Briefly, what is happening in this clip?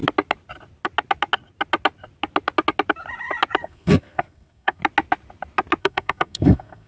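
Hand-held wood-carving chisel cutting into wood in quick short strokes.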